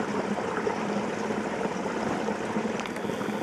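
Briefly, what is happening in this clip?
Steady trickling and running of water, as at a beaver dam.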